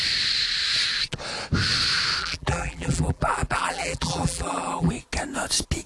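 A man shushing: two long "shh" sounds, one in the first second and one about two seconds in, then soft whispering.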